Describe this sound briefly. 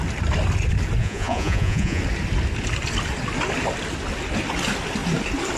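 Big sea waves washing against a rock breakwater: a steady rough wash with a low rumble.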